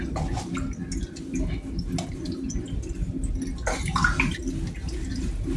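Compressor oil dripping and trickling faintly as it drains from a screw compressor into a container, over a low steady hum with a few light clicks.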